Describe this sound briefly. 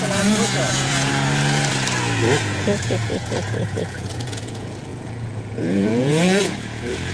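Engines of several small youth dirt bikes running on a dirt track, revving up and easing off again and again as the riders take the corners.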